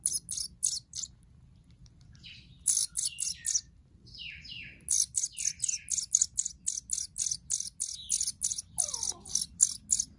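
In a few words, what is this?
finch nestling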